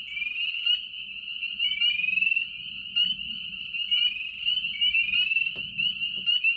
Sound effects > Animals
taken in canada with iphone 13 around midnight